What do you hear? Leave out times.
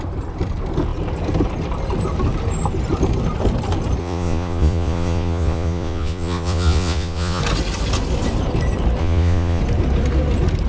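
Jeep crawling over a rocky dirt trail: a steady low engine and drivetrain rumble with scattered knocks and rattles from the rough ground, heard from inside the cab.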